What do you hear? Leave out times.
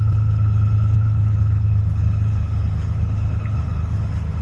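Honda Gold Wing Valkyrie's flat-six engine idling steadily with a low, even rumble.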